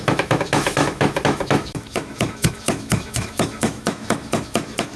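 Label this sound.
knife chopping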